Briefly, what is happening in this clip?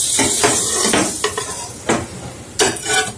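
Butter sizzling on a hot non-stick tawa.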